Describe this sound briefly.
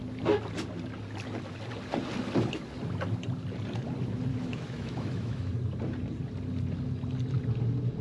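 Small boat's engine running steadily while the boat pulls back on its anchor line.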